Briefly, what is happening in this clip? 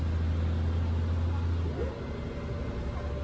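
MAN 12.220 bus's six-cylinder diesel engine heard from inside the cabin, pulling steadily under way.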